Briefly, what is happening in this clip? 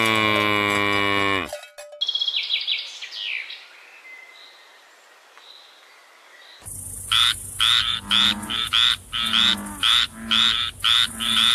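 Frogs croaking.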